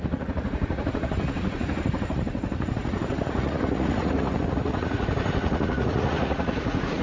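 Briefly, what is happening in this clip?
RAF Chinook tandem-rotor helicopter flying low and slow, its twin rotors beating rapidly and evenly over the turbine noise.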